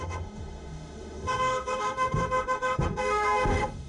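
Car horn honking, two tones together: a brief toot at the start, then a longer stretch of horn blowing that stops a little before the end. A few dull firework bangs from the display sound under it.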